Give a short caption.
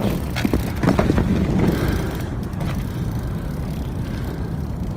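Freewheel unicycle coasting on a dirt trail: the tyre rolls over dirt and leaves and the freewheel hub clicks.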